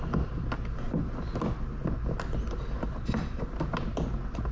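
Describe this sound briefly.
Scattered clicks, taps and knocks of hard plastic body panels and bolts being handled and fitted on a Kawasaki Ultra 310 jet ski.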